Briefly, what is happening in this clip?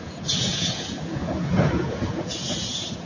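NJ Transit passenger train rolling slowly past with a low rumble from the coaches on the rails, broken by three sharp bursts of air hissing from its air brakes as it slows to a stop.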